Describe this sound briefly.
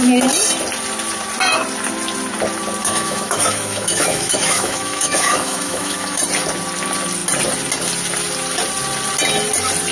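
Chopped coconut frying in hot oil with a whole-spice tempering (phoron), a steady sizzle, while a spatula stirs and scrapes the pan with frequent short clicks.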